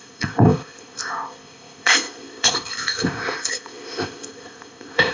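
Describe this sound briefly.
Wooden fork scraping and clicking against a ceramic plate in scattered short strokes, with eating sounds between.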